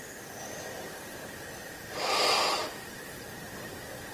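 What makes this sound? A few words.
breathing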